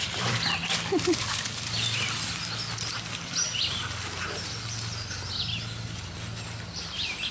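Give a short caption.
Dogs trotting and running through long pasture grass, with rustling and a few soft clicks of paws and collars. Songbirds chirp throughout, and a low hum wavers underneath.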